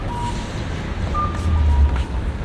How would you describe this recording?
two traffic signs giving acoustic signals in matsumoto city - traffic and passenger passing by, international city scapes - social ambiences and topographic field recordings